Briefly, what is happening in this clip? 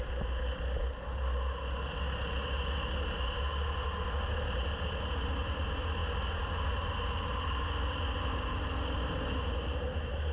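A racing kart's engine running continuously at speed, heard onboard with a heavy low rumble of wind and vibration on the microphone.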